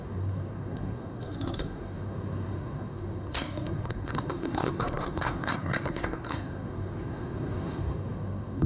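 Small clicks and scrapes of a metal spatula against a brown glass powder jar: a sharp click, then a quick run of light clinks and scrapes for about three seconds. About eight and a half seconds in there is one dull thump as the jar is set down on the table.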